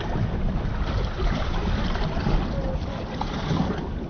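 Steady wind rushing and buffeting the microphone, over the wash of a choppy sea around a small boat.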